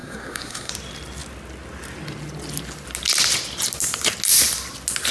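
Hands squeezing and kneading a lump of glittery slime, its sticky mass crackling and popping as trapped air squelches out. After a quiet stretch with a few faint clicks, the crackling starts loudly about three seconds in and comes in several bursts.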